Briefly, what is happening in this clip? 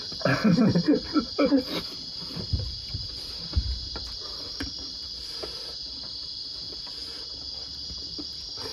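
Steady high trilling of an insect chorus throughout, with faint wet mouth smacks and chewing as two men eat rice and pork by hand.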